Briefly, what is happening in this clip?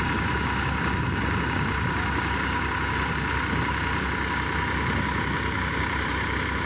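Tractor-driven multicrop thresher running steadily while threshing coriander: the tractor's diesel engine runs at a constant speed under the thresher's drum and fan, with a steady high whine over it.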